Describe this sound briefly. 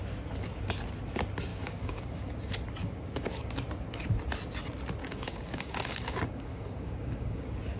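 Yu-Gi-Oh trading cards being handled and laid down onto stacks: scattered soft taps, slides and brief rustles, over a faint steady low hum.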